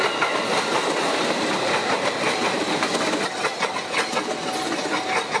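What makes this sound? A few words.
train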